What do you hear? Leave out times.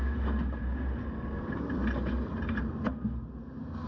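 A dirt-track race car's engine running loud and steady, heard through an onboard camera in the cockpit.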